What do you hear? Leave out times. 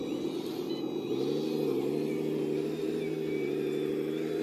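1/14-scale RC articulated dump truck driving up and past, its diesel-engine sound running steadily and growing louder as it nears.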